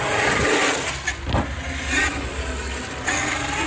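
Traxxas X-Maxx 8S electric RC monster truck driving on skatepark concrete: tyres rushing over the concrete and the motor rising and falling with the throttle, with one sharp knock about one and a half seconds in.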